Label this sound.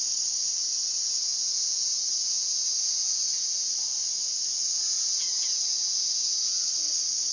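insects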